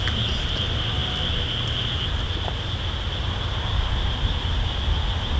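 Steady chorus of night insects, a continuous high buzz, over a low rumble that grows toward the end.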